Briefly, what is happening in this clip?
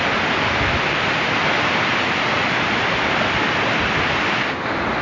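Steady rush of flowing river water, an even noise with no distinct events, stepping slightly in level a few times.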